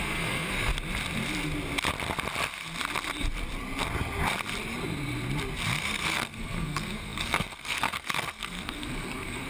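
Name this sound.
jet ski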